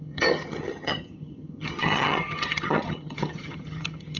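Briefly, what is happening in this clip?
Torch-cut steel sections of a Bren Mk3 receiver being handled on a wooden table: metal parts clank and scrape against each other in a few bursts.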